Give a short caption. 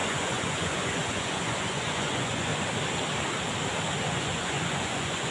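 Steady rush of a waterfall and a rocky stream cascading over boulders, with no break or change.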